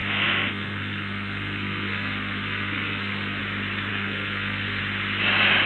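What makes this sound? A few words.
electrical hum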